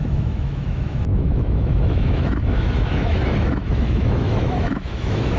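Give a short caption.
Jet airliner on landing approach passing low overhead.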